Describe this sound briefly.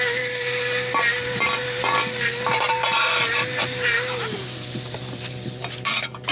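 Battery-powered Ego string trimmer with a steady high-pitched motor whine.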